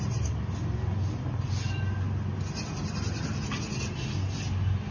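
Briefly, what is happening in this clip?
Graphite pencil scratching on drawing paper in short, repeated shading strokes, over a steady low hum.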